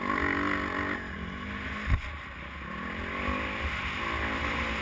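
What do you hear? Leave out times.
Dirt bike engine revving up and dropping off again and again as the rider accelerates, shifts and lets off, heard from a helmet-mounted camera.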